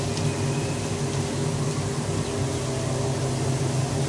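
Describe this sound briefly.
Steady low electric hum of a running kitchen appliance.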